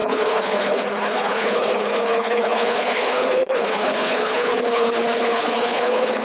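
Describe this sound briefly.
A field of open-wheel race cars running at speed, many engine notes overlapping and rising and falling in pitch as they accelerate and pass.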